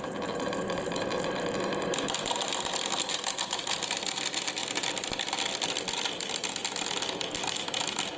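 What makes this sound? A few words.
marble run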